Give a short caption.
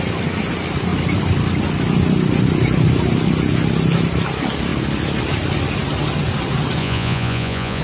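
Road traffic.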